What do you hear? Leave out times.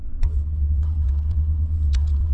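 A loud, steady low rumble with an unsteady, fluttering level.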